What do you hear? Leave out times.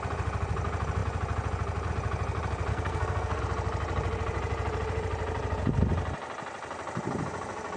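Suzuki RV125 Van Van's air-cooled single-cylinder four-stroke engine idling steadily.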